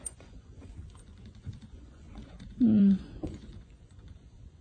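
Light scattered clicks and taps of a cat's and dog's paws and claws on a wooden bedside table as they play. About three seconds in there is one short vocal sound that falls in pitch.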